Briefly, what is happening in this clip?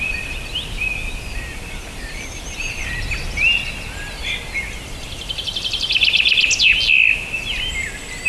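Several small songbirds singing, their overlapping songs and chirps repeating.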